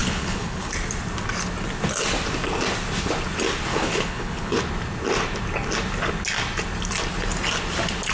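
A person chewing food close to the microphone, with irregular wet mouth clicks and smacks.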